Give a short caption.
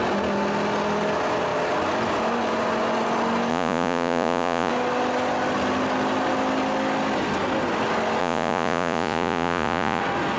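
Tuned Volvo 850 T5R's turbocharged inline five-cylinder engine, heard from inside the cabin, running hard. Its note rises and falls repeatedly as the car accelerates and lifts for corners.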